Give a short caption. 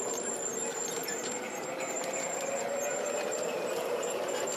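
G-scale model train running.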